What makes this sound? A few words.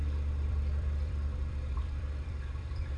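hum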